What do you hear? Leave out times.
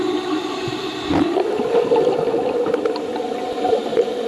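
Underwater sound in a swimming pool.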